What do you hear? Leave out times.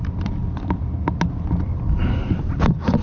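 Handling noises in a kayak while a caught bass is held: a string of light clicks.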